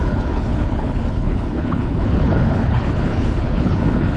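A boat's outboard motor runs at low speed as the boat moves through the water, a steady rumble with wind buffeting the microphone.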